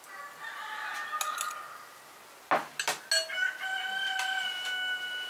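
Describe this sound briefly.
A metal spoon clinking sharply against a cut-glass bowl several times as crumbly filling is scooped out, and a rooster crowing.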